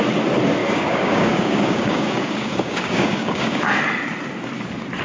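Hands digging through a cardboard box of polystyrene packing peanuts: a steady rustling that eases off after about three seconds. A sheet of paper is pulled out of the peanuts near the end.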